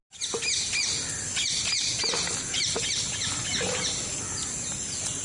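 Small birds chirping: repeated short, falling chirps, thickest in the first half, over a steady high-pitched insect drone.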